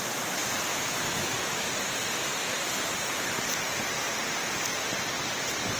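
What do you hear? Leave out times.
Surf washing in over a wide, flat sandy beach: a steady, even hiss of shallow breaking waves.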